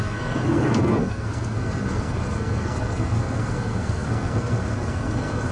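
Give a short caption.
Steady rumble of a commercial kitchen's extraction and equipment.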